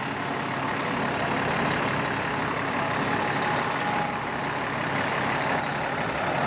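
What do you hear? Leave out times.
Truck engine running steadily with the power take-off engaged, driving the aerial boom's hydraulics.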